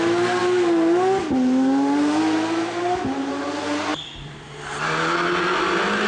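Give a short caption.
Rally cars at full effort: a Porsche 911 rally car's flat-six engine revving hard and dropping back through gear changes as it climbs past.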